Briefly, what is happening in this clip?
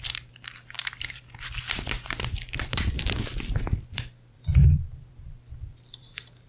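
Close-miked ASMR handling of glass nail polish bottles and plastic lipstick tubes in leather gloves.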